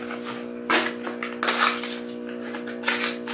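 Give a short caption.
Small motorized display turntable running with a steady hum.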